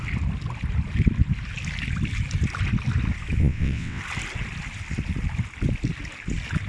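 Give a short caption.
Wind buffeting the microphone in gusts over water rushing and splashing along the hull of a sailing kayak running downwind.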